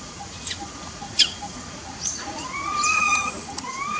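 Baby long-tailed macaque crying: two sharp, falling squeaks, then from about halfway through two drawn-out whining cries that rise and hold their pitch.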